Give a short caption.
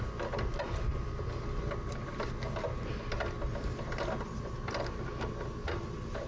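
Irregular metallic clicks and clinks of a hand wrench and bolt hardware being worked on a tractor's three-point-hitch stabilizer chain bracket, over a steady low background rumble.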